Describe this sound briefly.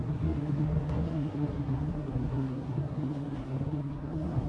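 A swarm of wild honey bees buzzing in a steady, continuous drone around an opened nest, with a few short knocks from handling the comb.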